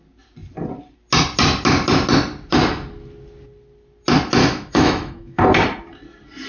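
Claw hammer striking the handle of a wood chisel to chop waste out of a joint in pine. A couple of light taps come first, then a quick run of about six blows, a pause, and about five more.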